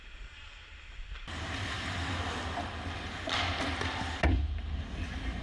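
Ice hockey play in an arena: a steady wash of skates on ice and rink noise that gets louder about a second in, with a smaller knock partway through and one loud, sharp crack of a stick or puck impact about four seconds in.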